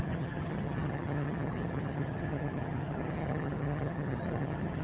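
Steady distant urban and rail-yard background noise: a low, even rumble with no single event standing out.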